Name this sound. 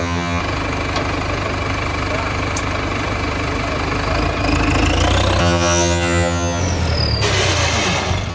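tractor engine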